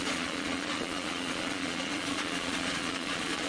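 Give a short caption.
Electric motor of a belt-driven wood lathe running with a steady hum.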